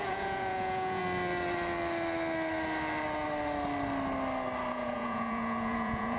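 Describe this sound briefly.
2006 Honda CBR600RR's inline-four engine heard onboard at speed, its pitch rising, falling slowly and holding steady through corners.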